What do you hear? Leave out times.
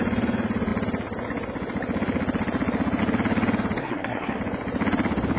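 Single-cylinder four-stroke dual-sport motorcycle engine running under load on a dirt trail, its note rising and falling with the throttle and dropping back briefly several times as the rider eases off, over steady wind noise.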